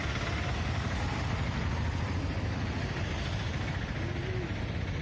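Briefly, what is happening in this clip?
A steady, loud low rumble with a constant hiss, the kind an engine running nearby makes.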